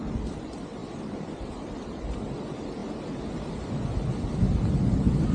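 Wind buffeting the microphone outdoors, a low rumbling noise that grows stronger over the last couple of seconds.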